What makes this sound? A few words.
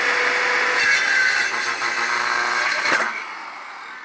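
circular saw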